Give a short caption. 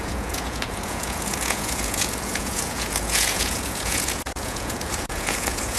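Open fire flaring under a grill grate of meat (animal hearts): a steady crackling hiss with frequent sharp pops, over a low rumble.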